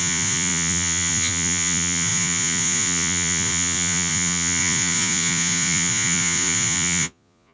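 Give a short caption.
A steady mechanical drone, like a motor running.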